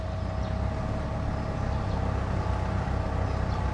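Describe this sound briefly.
Coach engine running with a low rumble and a steady whine as the bus pulls away.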